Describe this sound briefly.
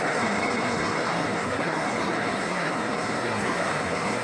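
Handheld MAP-gas torch flame hissing steadily as it heats a fluxed copper joint on a liquid-line filter drier for soldering.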